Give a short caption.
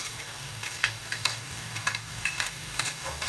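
Pork stir-frying in a steel wok: a steady sizzle with frequent sharp scrapes and clanks of a metal spatula against the pan.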